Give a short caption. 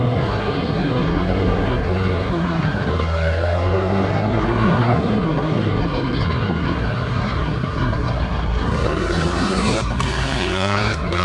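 Small dirt bike engine, heard close up, revving up and dropping back again and again as it is ridden.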